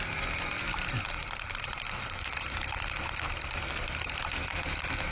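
Motorcycle riding through heavy rain on a flooded road: a steady low engine hum under a hiss of water, with many quick, irregular ticks and crackles of water drops striking the camera.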